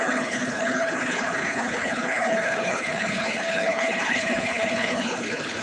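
A steady mechanical whir or hum with a constant mid-pitched tone and no distinct knocks.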